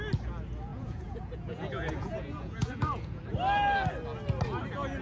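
A volleyball being struck by players' hands and arms during a rally: several sharp slaps, the loudest about four seconds in.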